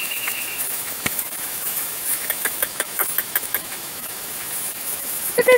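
Six-week-old Cardigan Welsh Corgi puppies at play: a quick run of short, faint squeaks midway, then a loud, high-pitched puppy yelp near the end.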